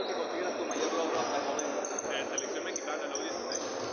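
Basketballs bouncing on a gym court, a scatter of short thuds under the talk.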